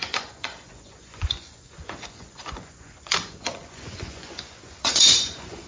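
Scattered clicks and scrapes of a metal oil filter wrench being fitted and worked on a tractor's spin-on oil filter, with a louder half-second scrape about four and a half seconds in.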